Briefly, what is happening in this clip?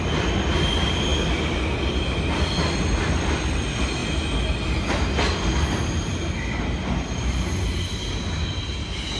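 New York City Subway J train of R160A cars departing and running past, with a low rumble, clacking wheels and high steel-wheel squeal that shifts in pitch.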